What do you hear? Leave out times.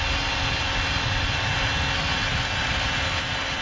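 Cordless drill spinning a rubber eraser wheel against a number plate, scrubbing off leftover adhesive strips: a steady high motor whine over a continuous rubbing noise.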